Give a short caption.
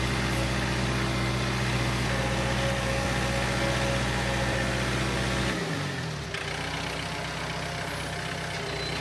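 John Deere 4044M compact tractor's diesel engine running steadily under way.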